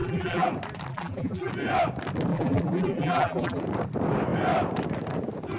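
A crowd of Serbian football fans chanting a repeated shouted phrase about once every second and a half, with hand claps.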